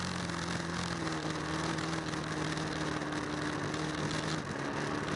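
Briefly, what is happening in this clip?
1999 Honda Fourtrax 300 ATV's single-cylinder four-stroke engine running under load while being ridden over mud and dirt trail, its pitch rising and falling with the throttle.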